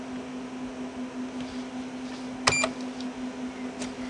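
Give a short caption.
A steady low electrical hum from the videotape editing equipment.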